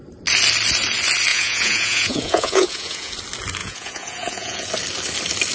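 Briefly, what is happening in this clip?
Cooking sounds: a run of sharp clicks, knocks and clatter of utensils and cookware being handled.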